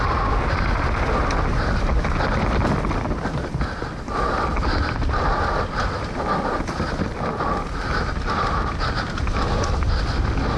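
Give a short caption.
Mountain bike riding down a dirt trail, with wind buffeting the microphone over a steady rumble and frequent short knocks and rattles.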